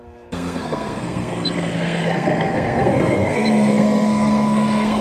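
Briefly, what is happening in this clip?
Electric motor and propeller of a GeeBee R3 RC model plane.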